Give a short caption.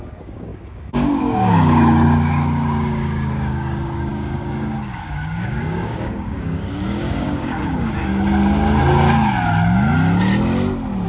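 Truck doing a burnout: the engine is held at high revs with the tyres spinning and squealing.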